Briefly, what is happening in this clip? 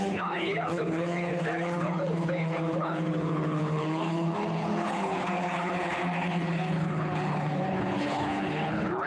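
Several sport compact race cars running hard together on a dirt oval, a loud, continuous blend of engines whose pitch rises and falls as the drivers accelerate and lift through the turns.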